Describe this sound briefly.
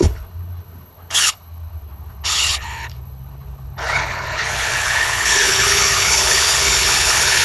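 Small electric motors and gearboxes of radio-controlled toy construction machines whining as they work, the motor tone starting and stopping again and again.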